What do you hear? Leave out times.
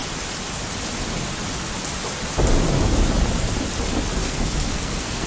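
Thunderstorm: steady rain with thunder rumbling several times.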